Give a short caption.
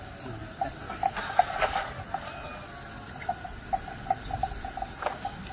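Night-time insect chorus: a steady high-pitched buzz with a lower, rapidly pulsing trill, and a few faint clicks.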